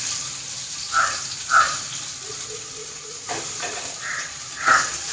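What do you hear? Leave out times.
Masala-coated fish shallow-frying in coconut oil in a pan, a steady hiss of sizzling, with a few sharp clinks and scrapes of a metal spatula as the pieces are turned and lifted out.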